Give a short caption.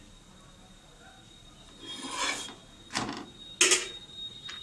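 A paratha being lifted and turned over on a non-stick frying pan.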